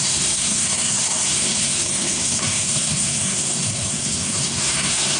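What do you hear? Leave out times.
Vegetables sizzling in a hot wok as they are stir-fried with a wooden spatula, with a steady hiss and a few knocks of the spatula against the pan.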